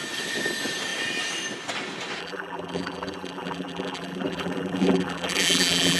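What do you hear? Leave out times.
Freight cars, covered hoppers and a tank car, rolling past.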